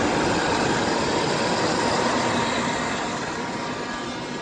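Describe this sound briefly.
Ford F-150 Triton V8 idling just after it has been started.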